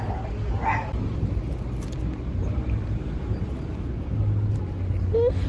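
Steady low wind rumble on a phone microphone outdoors, with a short vocal sound about half a second in and another near the end.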